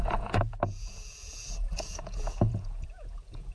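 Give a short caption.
Scuba diver breathing underwater as heard through a camera housing.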